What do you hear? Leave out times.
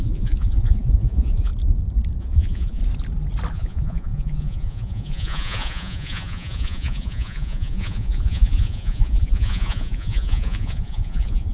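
Water splashing and trickling as live fish are handled in shallow water.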